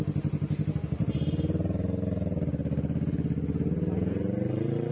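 Yamaha R3's 321 cc parallel-twin engine through an Akrapovic full-system exhaust, running at idle and then pulling away about one and a half seconds in, its note rising steadily as the bike gets up to speed.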